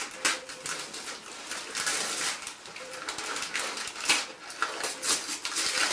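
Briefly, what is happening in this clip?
Gift wrapping paper crinkling and tearing in short, irregular crackly bursts as a large wrapped box is unwrapped.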